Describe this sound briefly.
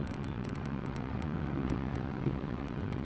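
Steady engine hum and tyre-on-road noise inside a car cruising along a highway, with a few brief higher-pitched sounds now and then.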